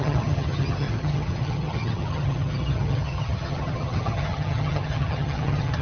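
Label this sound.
diesel engine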